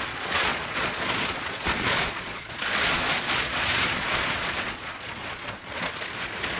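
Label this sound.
plastic tarp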